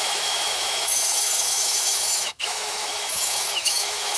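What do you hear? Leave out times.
Milwaukee cordless drill driving a Milwaukee step drill bit through 4 mm steel: a steady motor whine with the grinding of the bit cutting metal.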